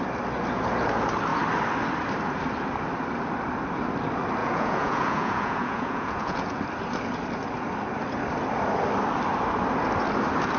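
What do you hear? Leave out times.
City road traffic: vehicles passing one after another.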